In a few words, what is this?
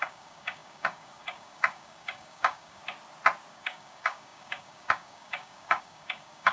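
clock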